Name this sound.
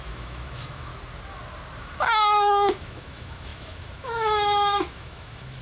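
cat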